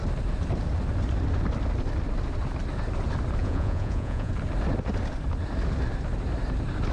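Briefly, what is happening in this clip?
Mountain bike running fast down a dirt trail: a steady rush of wind on the camera's microphone mixed with a constant rattle and knocking from the bike and its knobby tyres over the ground.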